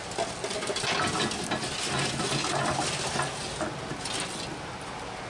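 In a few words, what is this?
charcoal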